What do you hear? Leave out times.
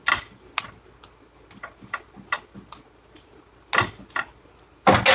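Slotted metal spatula clicking and scraping against a flat pan while a tortilla is folded and pressed.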